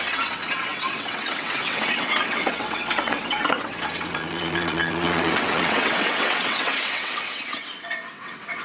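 A load of broken stone slabs and blocks sliding out of a tipping dump truck body, clattering and clinking onto a rubble pile, with the flow of pieces thinning out near the end.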